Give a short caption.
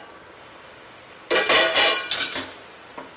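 A stainless steel plate used as a lid is taken off a kadhai: a few light clinks.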